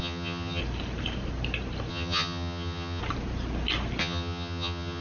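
A person chewing a mouthful of birria taco: soft, wet mouth clicks and smacks at an irregular pace, with a few sharper clicks among them.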